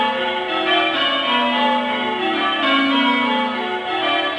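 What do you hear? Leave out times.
Church tower bells being change-rung, heard from below the ringing gallery by the tower stairwell.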